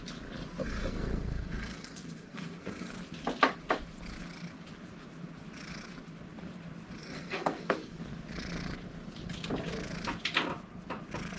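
A tabby kitten purring steadily while being stroked, close to the microphone. A few short clicks and taps sound over the purr, the sharpest about three seconds in and again around seven seconds in.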